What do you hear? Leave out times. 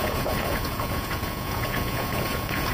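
A Weimaraner eating peanuts off a carpet.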